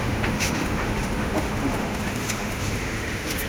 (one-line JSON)
{"title": "Grimmstraße, Berlin, Deutschland - Soundwalk Grimmstrasse", "date": "2018-02-09 15:15:00", "description": "Soundwalk: Along Grimmstrasse\nFriday afternoon, sunny (0° - 3° degree)\nEntlang Grimmstrasse\nFreitag Nachmittag, sonnig (0° - 3° Grad)\nRecorder / Aufnahmegerät: Zoom H2n\nMikrophones: Soundman OKM II Klassik solo", "latitude": "52.49", "longitude": "13.42", "altitude": "36", "timezone": "Europe/Berlin"}